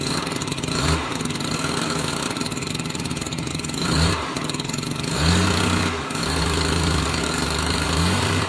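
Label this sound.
mist blower engine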